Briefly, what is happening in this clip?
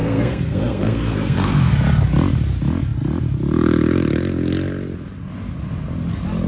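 Racing dirt bikes passing close one after another, their engines revving up and down as each comes through and fades away, with several loud passes swelling and dying off.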